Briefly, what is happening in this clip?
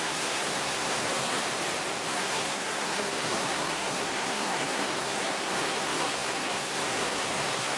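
Small waterfall and creek cascading over boulders: a loud, steady rush of water.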